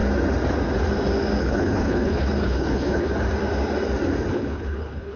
Sound effects > Vehicles
tram sunny 09
motor, sunny, tram